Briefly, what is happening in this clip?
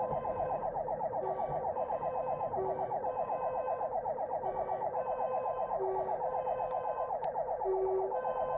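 Emergency-vehicle siren sounding without a break on a fire engine's run, heard from inside the cab: a fast warble.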